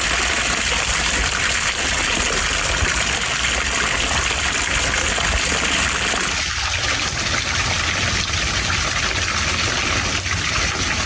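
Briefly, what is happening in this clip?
Water pouring steadily from a stacked-stone garden fountain and splashing onto the stones of a shallow pool, its sound shifting a few times.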